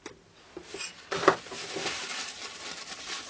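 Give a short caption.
Intermittent handling of a steel plane part on abrasive paper over a granite slab.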